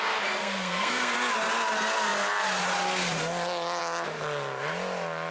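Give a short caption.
Peugeot 205 GTI rally car's four-cylinder engine driven hard, its revs rising and falling again and again through gear changes and braking for tight turns.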